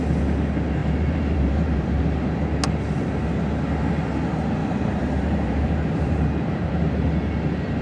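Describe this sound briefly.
Coal train hopper cars rolling past: a steady low rumble and clatter of steel wheels on the rails.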